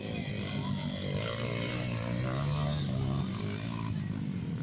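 Motocross dirt bike engine running under throttle as the bike rides through the muddy track, its pitch wavering up and down and loudest around the middle.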